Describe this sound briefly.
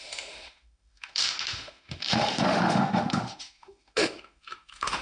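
Dog eating dry kibble from a plastic slow-feeder bowl: several short bursts of crunching and bowl noise.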